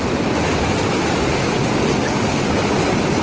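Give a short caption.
Fast-flowing mountain river rushing steadily over rocks and whitewater riffles.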